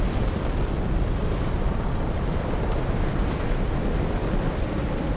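A layered sound-design bed of deep, steady earth rumble mixed with wind and surf-like noise, in the manner of an earthquake-and-ocean soundscape.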